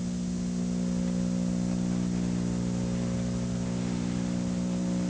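Steady electrical hum under an even tape hiss from VHS playback, with no programme sound over it.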